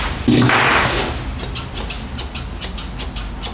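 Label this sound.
scissors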